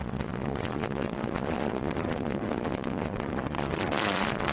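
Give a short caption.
RC model airplane's motor and propeller running steadily in flight, heard from a camera mounted on the plane, mixed with heavy wind noise on the microphone.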